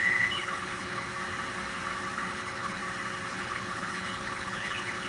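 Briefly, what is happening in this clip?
RCA 3700F cassette deck's tape transport running: a steady mechanical whir from its motor, belts and flywheel, with a few steady hum tones underneath.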